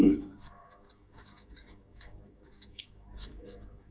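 Marker pen writing on paper: faint, short scratches and taps as a line of an equation is written out, after a man's voice trails off at the start.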